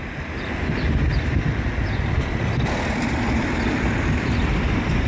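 Steady low outdoor rumble, typical of distant traffic, with wind noise on the microphone.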